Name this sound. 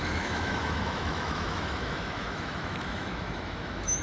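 bus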